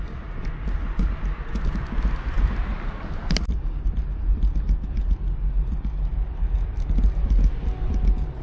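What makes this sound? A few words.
wind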